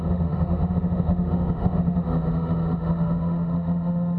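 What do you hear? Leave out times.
Motorcycle engine under way on the road.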